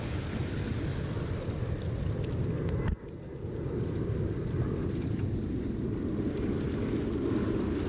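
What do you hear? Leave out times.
Wind buffeting the camera microphone over small waves washing and breaking against jetty rocks, a steady low rush.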